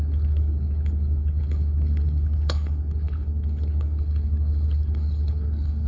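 A steady low rumble, with one sharp click about two and a half seconds in.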